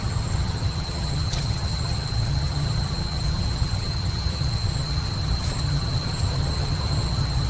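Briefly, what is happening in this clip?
Steady high-pitched trilling of night insects, unbroken, over a low steady rumble.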